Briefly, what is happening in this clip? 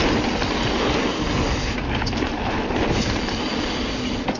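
Mountain bike rolling fast down a rough, rooty trail: tyres on dirt and the bike rattling over bumps.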